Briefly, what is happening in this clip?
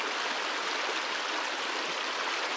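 Shallow stream running over stones and gravel: a steady, even rush of water with no deep rumble.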